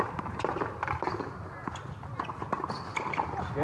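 Tennis ball struck by rackets in a short rally: a serve, then several sharp hits and bounces a half-second to a second and a half apart, the loudest in the first second and a half.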